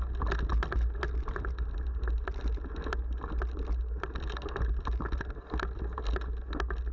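Mountain bike rattling over a rough dirt trail, heard through a handlebar-mounted action camera: a constant low rumble with many sharp, irregular clicks and knocks from the bike and camera shaking.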